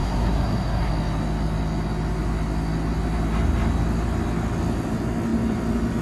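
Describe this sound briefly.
2023 TGM (Midea) 2-ton central air conditioner condenser running in its slow startup, its DC inverter motor still ramping up: a steady hum with a few steady tones over it.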